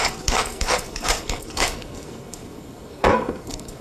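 Wooden pepper mill being twisted to grind black pepper: a run of quick ratcheting, crunching clicks over the first two seconds. A single sharp knock, the loudest sound, comes a little after three seconds in.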